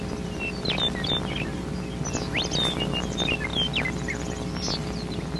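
Small birds chirping: short, scattered high chirps and quick falling notes, over a steady low hum.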